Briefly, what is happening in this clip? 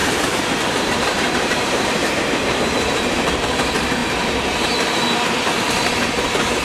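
Freight cars of a CSX freight train rolling past close by: a steady loud rumble of steel wheels on rail with clickety-clack over the rail joints.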